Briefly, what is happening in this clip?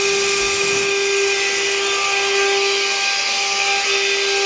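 Craftsman handheld vacuum and Ridgid cordless drill running together while the drill bores a hole through drywall.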